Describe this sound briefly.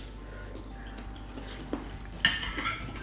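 Metal spoons clinking against ceramic bowls while eating, a few separate clinks.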